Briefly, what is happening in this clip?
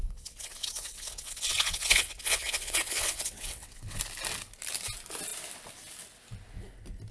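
Foil wrapper of a Panini Phoenix football card pack being torn open and crinkled by hand, in three long rustling stretches.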